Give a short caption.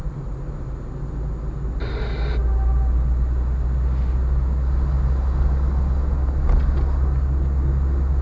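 A car's engine and road noise heard from inside the moving cabin.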